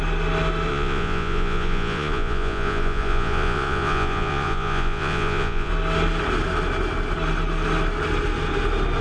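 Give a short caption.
Formula Mazda race car's rotary engine running hard at speed, heard from the cockpit, its note rising and falling with throttle and gear changes.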